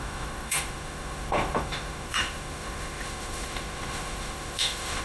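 A few sharp, separate clicks and smacks from eating at the table, about five over six seconds: mouth smacks and a wine glass being set down.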